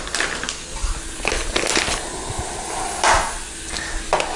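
A bag of coffee beans being handled: crinkling and rustling with a scattering of sharp clicks and knocks.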